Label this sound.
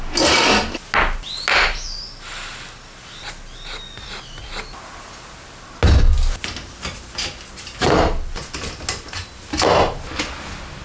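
power tool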